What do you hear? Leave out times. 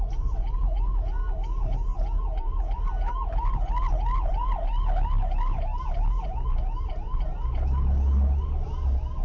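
Ambulance siren in a fast rising-and-falling warble, heard from inside a following car over a steady low road and engine rumble.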